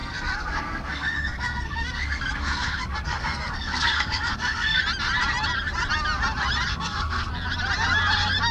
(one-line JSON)
{"title": "Budle Cottages, Bamburgh, UK - pink-footed geese ... calls and whiffling ...", "date": "2019-11-02 16:16:00", "description": "pink-footed geese ... calls and whiffling ... SASS ... skein coming over ... whifffling is when they lose height rapidly by dispelling the air from their wings ... some times they will even fly upside down keeping their head still ... bird calls ... black-headed gulls ... background noise ...", "latitude": "55.61", "longitude": "-1.76", "altitude": "3", "timezone": "Europe/London"}